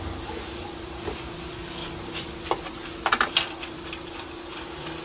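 Light scattered clicks and clinks of a hand tool against metal as it is worked down into the engine bay, a small cluster of them about two and a half seconds in, over a steady faint hum.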